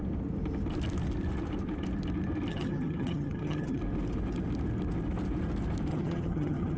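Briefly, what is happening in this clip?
Airbus A321neo cabin noise from a window seat over the wing during landing: a steady, loud rush of air and engine noise.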